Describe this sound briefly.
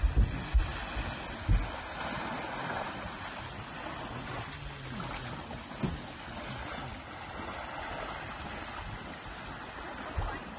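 Sea water lapping and trickling in the shallows, an even wash.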